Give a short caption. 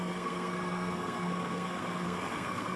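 Countertop blender running steadily at one constant speed with an even hum, whirring a thin liquid flan batter of milk and eggs.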